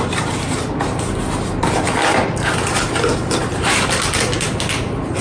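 Small cardboard box and plastic wrapping being handled and opened, faintly: a soft scrape about two seconds in, then a run of small crinkles and ticks.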